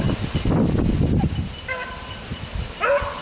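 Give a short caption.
Beagles baying as they run a track.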